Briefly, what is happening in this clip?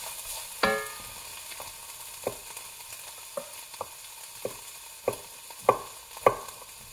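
Tosa nakiri knife chopping carrots on a wooden cutting board.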